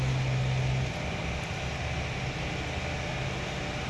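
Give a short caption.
Diesel engine of a truck-mounted crane running under load while it holds a wheel loader aloft, its pitch and level stepping up and down several times.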